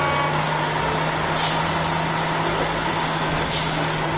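Heavy-duty wrecker tow truck's diesel engine running steadily as the truck drives along, with two short hisses of air from its air brakes, about one and a half and three and a half seconds in.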